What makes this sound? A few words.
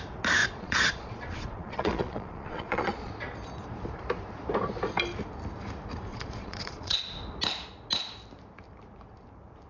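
horseshoe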